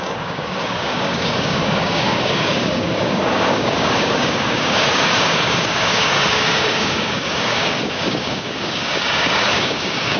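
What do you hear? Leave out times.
Jet engine noise from an Airbus A380's four Rolls-Royce Trent 900 engines as the airliner rolls out along the runway after touchdown.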